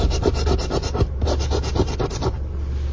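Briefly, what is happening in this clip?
A coin scraping the coating off a lottery scratch-off ticket in quick, rapid strokes, stopping briefly now and then between patches.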